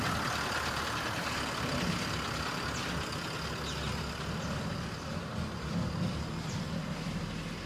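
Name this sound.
truck engine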